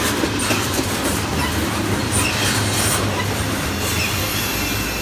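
Double-stack intermodal freight train's well cars rolling past close by: a steady rumble of steel wheels on rail with faint clicking. It eases slightly near the end as the last car goes by.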